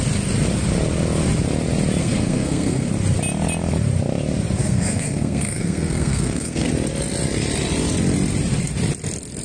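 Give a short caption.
Many motorcycles and small motor scooters riding past together in a dense convoy, their engines running in a continuous mass.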